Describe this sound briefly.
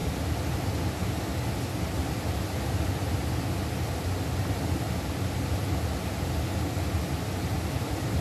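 Steady rush of a fast-flowing mountain river, an unbroken noise heaviest in the low end.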